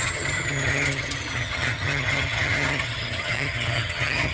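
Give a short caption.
Tatra trial truck's diesel engine revving up and easing off again and again as it forces its way through thick brush, with repeated cracks and snaps of branches breaking under it.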